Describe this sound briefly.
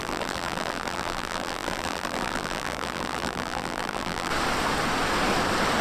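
Small sea waves washing and splashing against shoreline rocks: a steady, unbroken rush of surf.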